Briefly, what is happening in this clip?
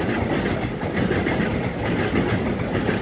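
Long container freight train rolling past close by: steady clatter and rumble of wagon wheels over the rail joints. Twin WDG-3A diesel locomotives pull it.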